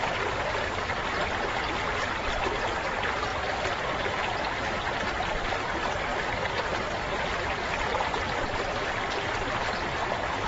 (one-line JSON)
{"title": "neoscenes: Medano Creek after the flashflood", "date": "2011-08-25 14:54:00", "latitude": "37.80", "longitude": "-105.51", "altitude": "2568", "timezone": "America/Denver"}